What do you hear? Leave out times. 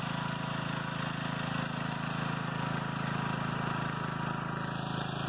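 1983 Wheel Horse C145 garden tractor's single-cylinder Kohler engine running steadily under load as it pulls a Brinly moldboard plow through sod.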